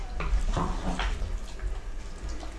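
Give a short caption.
Wooden spoon stirring thick dinuguan (pork stewed in pork blood) in a pot, wet squelching and sloshing with irregular knocks and scrapes of the spoon against the pot.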